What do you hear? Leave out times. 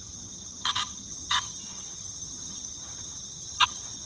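Steady high-pitched insect chorus of crickets.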